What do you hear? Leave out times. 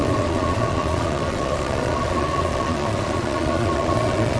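Expedition Everest roller coaster train running on its track: a steady rumble with faint steady tones.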